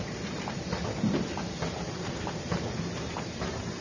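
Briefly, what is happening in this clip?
Miehle Roland Parva single-colour sheet-fed offset press running, feeding heavy card stock. It makes a steady mechanical clatter of many fast clicks over a steady high hiss.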